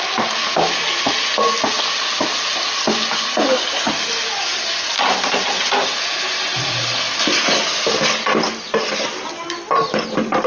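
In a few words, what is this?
stirring pot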